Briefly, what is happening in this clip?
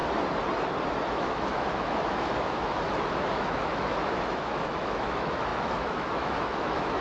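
A steady, even rushing noise like surf, with no breaks or distinct events: the masking sound bed of a subliminal audio track.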